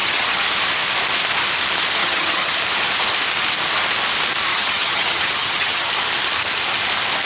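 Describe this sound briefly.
Steady rain falling: an even hiss with a few faint drop ticks scattered through it.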